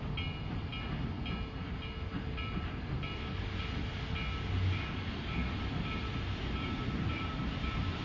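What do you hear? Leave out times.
2-8-0 Consolidation steam locomotive No. 734 working a passenger train.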